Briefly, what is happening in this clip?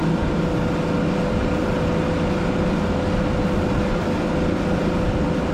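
Bass boat's motor running while the boat moves through the water.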